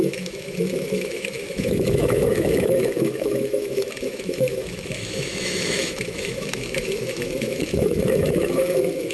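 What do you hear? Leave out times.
Scuba diver's regulator breathing heard underwater.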